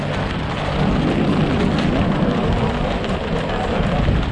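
Bicycle rolling over cobblestones: tyres and frame rattle in a dense, steady crackle, over low wind rumble on the microphone.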